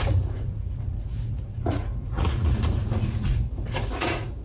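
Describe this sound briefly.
Paper and plastic meat wrapping rustled and crinkled by hand as ribeye steaks are unwrapped, in a few separate bursts.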